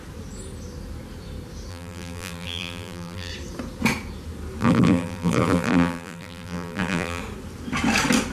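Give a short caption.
Clicks and knocks of small metal and plastic parts being handled: a fan motor with a rotor of metal spoon blades being fitted onto a metal rod on a clear acrylic stand.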